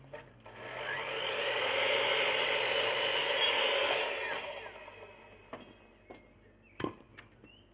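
Sliding mitre saw cutting through a wooden board. The sound builds for about three seconds as the blade goes through the wood, then dies away. A few light clicks follow and a single sharp knock about seven seconds in.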